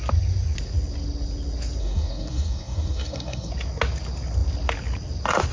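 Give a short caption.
Large knife chopping lemongrass and other aromatics on a wooden cutting board: quick runs of five or six sharp knocks with pauses between. A faint steady high-pitched drone runs underneath.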